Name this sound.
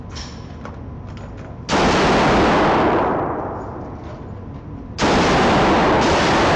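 gunshot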